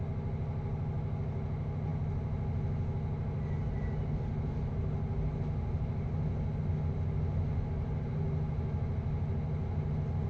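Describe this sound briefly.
Passenger train running, heard from inside the driving cab: a steady low drone with a few constant tones above it.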